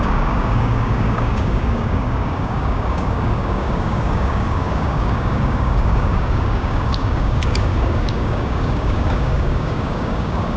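Steady road and traffic noise heard from a moving bicycle, with a few short, sharp clicks about seven seconds in.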